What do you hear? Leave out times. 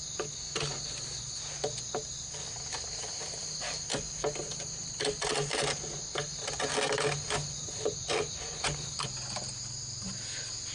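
Runs of sharp, quick knocks of a blade and pieces of bamboo striking thick bamboo poles as holes are carved and crosspieces fitted, over a steady high-pitched insect chorus.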